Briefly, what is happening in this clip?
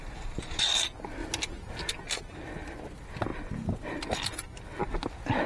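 Via ferrata karabiners clinking against each other and the steel cable, in many irregular short clicks, mixed with scuffs of hands and boots on limestone as a climber moves up.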